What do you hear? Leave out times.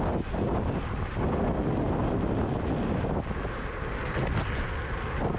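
Steady rush of wind over the microphone, mixed with road and traffic noise, while a Kaabo Mantis Pro SE electric scooter is ridden at speed.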